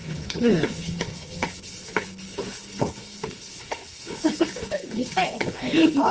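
Meat sizzling on a barbecue grill, with repeated clicks and scrapes of utensils.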